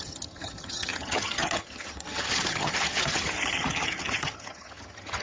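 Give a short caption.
Clear plastic shrink-wrap being torn off a DVD case and crumpled in the hand: irregular crinkling and crackling with a few sharper crackles.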